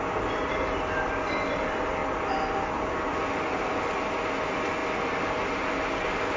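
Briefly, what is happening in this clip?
Induction cooker running under a steel pan of water as it heats: a steady faint hum with scattered brief high pings.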